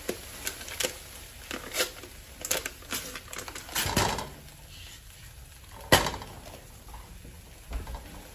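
Kitchen handling sounds as a stick of butter is put into a pot: scattered light clicks and rustles, a louder rustle about three and a half seconds in, and one sharp knock about five and a half seconds in.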